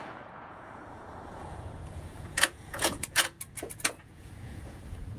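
Bolt of a Savage B-Mag .17 WSM bolt-action rifle being worked: a quick run of about seven sharp metallic clicks over a second and a half, about two and a half seconds in, as the spent case is ejected and a fresh round chambered. At the start, the echo of the previous rifle shot fades away.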